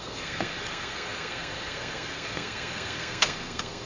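Steady hum of factory machinery, with a sharp click about three and a half seconds in.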